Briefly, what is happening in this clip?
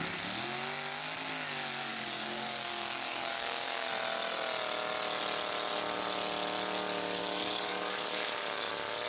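Engine of a lifted mud truck on tractor tires revving hard as it churns through deep mud, the pitch climbing and falling in long sweeps.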